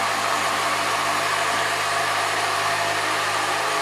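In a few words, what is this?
motorcycle engine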